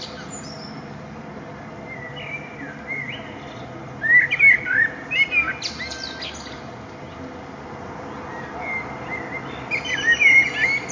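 A songbird singing short warbling phrases, each ending in a high twitter, with pauses of a few seconds between them; the loudest phrases come about halfway through and near the end.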